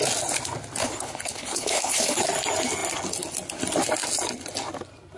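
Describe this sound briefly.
Plastic toy dump truck pushed by hand along a rubber strip over gravel, its wheels rattling and scraping.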